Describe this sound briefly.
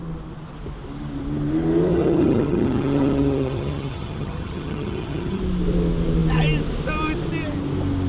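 Lamborghini Murciélago V12 engine revving as the car pulls in, its pitch rising and falling.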